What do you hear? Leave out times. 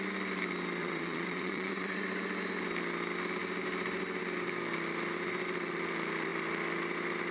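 Quadcopter's stock DJI brushless motors and propellers buzzing at a steady pitch, heard from the camera on board with a rush of prop wash and wind.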